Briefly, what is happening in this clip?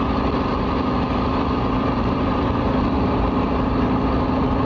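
Cummins N14 inline-six diesel of an International Eagle semi truck running steadily at cruising speed, an even, unbroken engine sound with no gear changes.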